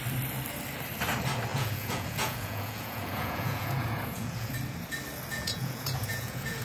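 Gas brazing torch flame hissing steadily as it heats the auger plate and melts brass rod onto carbide teeth, over a low hum, with a few light metallic clicks.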